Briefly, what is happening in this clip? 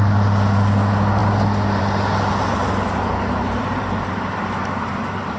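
Road traffic passing: a steady rush of tyre and road noise.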